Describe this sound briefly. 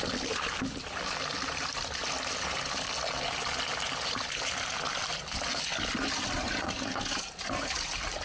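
Water from an outdoor tap splashes into a plastic colander as whole croaker fish are rubbed clean by hand. The water runs steadily, with a few louder splashes and sloshes along the way.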